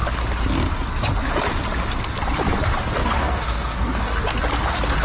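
Wind rumbling on the microphone over open water while a hooked fish is fought from a kayak on a bent rod, with scattered sharp clicks and splashes.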